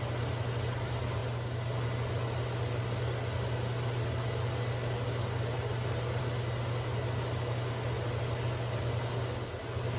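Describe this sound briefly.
Steady low hum of a kitchen fan over an even hiss.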